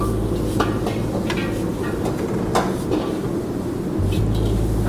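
Stir-frying in a wok: a metal ladle knocking and scraping against the wok as food sizzles, with irregular sharp clanks, the loudest about two and a half seconds in, over a steady low hum.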